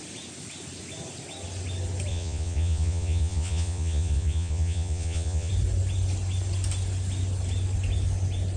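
A regular train of short, high chirps, a few a second, over a steady low hum that comes in about one and a half seconds in.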